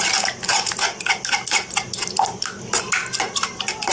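A metal spoon stirring thick batter in a metal bowl, clicking against the bowl's side about five times a second.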